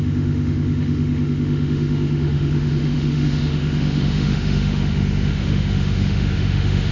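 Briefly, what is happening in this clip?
Trackless MT6 tractor's diesel engine running steadily with its front snowblower attachment.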